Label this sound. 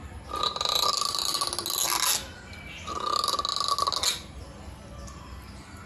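langur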